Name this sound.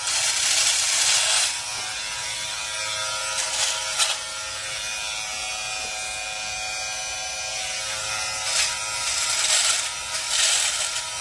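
electric trimmer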